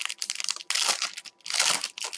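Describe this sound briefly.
Panini Prizm basketball card pack wrapper crinkling and tearing as it is ripped open by hand.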